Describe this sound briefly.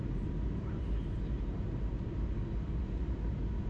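Steady cabin noise inside an Airbus A320neo on its approach: a dense low rumble of airflow and the Pratt & Whitney PW1100G geared turbofans, with a faint steady high hum over it.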